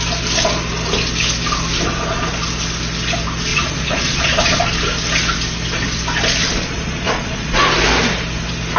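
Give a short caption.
Kitchen faucet running steadily into the sink while raw pork chops are rinsed under it.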